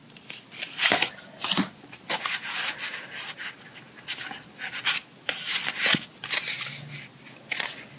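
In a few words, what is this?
foil wrapper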